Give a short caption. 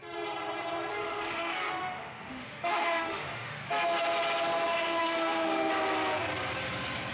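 Union Pacific diesel locomotive's air horn sounding a series of long, loud blasts as the train nears the grade crossing.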